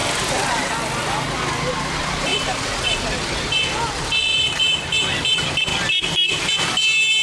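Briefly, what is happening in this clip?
Road traffic beside a walking crowd.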